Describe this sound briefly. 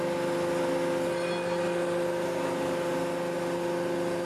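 Hydraulic press's pump motor running steadily, a constant multi-tone hum and whine while the ram presses down on plywood.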